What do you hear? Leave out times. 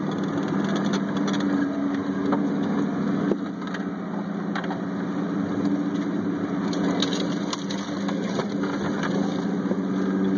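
Jeep engine running steadily at low speed while crawling a wooded dirt trail, with scattered sharp cracks and scrapes of brush and twigs against the vehicle and under the tyres.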